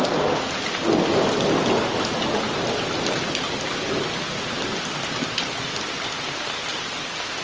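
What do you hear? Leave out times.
Steady summer rain falling on leaves and the ground.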